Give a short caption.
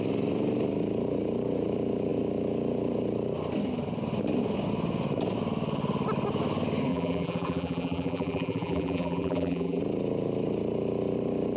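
Onboard sound of a go-kart's 420cc Predator single-cylinder four-stroke engine, still governed, driving through a torque converter. It runs loudly throughout, revving up and easing off again and again as the kart is driven.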